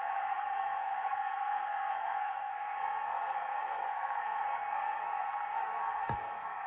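Bachmann Class 158 DMU model's DCC sound decoder playing diesel engine sound through its small onboard speaker: a steady hum, with a short click about five and a half seconds in.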